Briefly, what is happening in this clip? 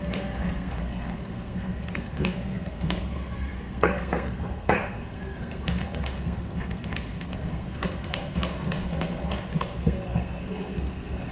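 Metal wire whisk beating pancake batter in a glass bowl: irregular quick clicks and taps of the wires against the glass.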